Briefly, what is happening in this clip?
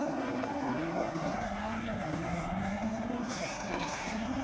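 Drift cars' engines revving up and down again and again as they slide through the corners, over tyres squealing and skidding.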